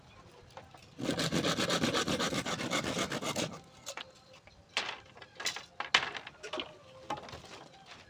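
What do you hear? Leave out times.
Bamboo being cut by hand with a curved blade.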